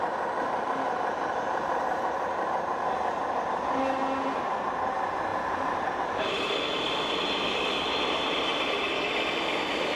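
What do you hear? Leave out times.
Electric motors and gearing of 1/14-scale RC construction machines and trucks running steadily.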